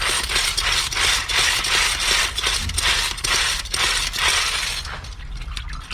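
Pump-action paint brush spinner being plunged repeatedly, its mechanism rattling and clicking quickly as it spins the water out of a latex paint brush inside a bucket. It eases off about four and a half seconds in.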